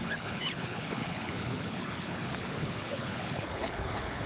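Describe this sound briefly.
Crowd noise echoing in a large hall.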